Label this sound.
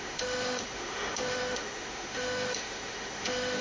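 stepper motor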